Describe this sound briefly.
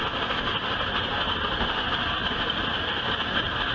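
Steam-hauled train running, heard from a passenger car behind the locomotive: a steady, unbroken noise of the working engine and the cars on the rails.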